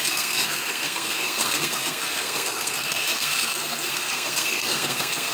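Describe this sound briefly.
Micro Scalextric HO slot cars running on plastic track: small electric motors whining steadily, with a rattle of the cars in the slots.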